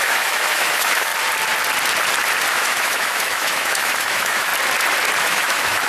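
Large audience applauding steadily, with a voice or two calling out near the start.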